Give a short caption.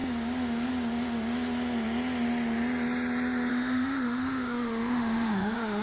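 Diesel four-wheel-drive pickup truck's engine held at high revs under full load as it drags a pulling sled.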